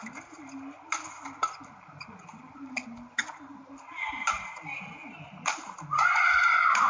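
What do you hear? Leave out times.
Badminton rally.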